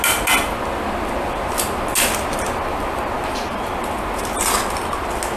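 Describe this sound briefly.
Metal spoon clinking against a glass mixing bowl as butter, sugar and egg batter is stirred. The clinks are scattered.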